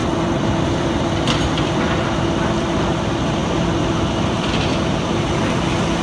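Fire engine's diesel engine running at a steady speed to drive its pump, a constant mechanical hum, with a couple of faint brief clinks.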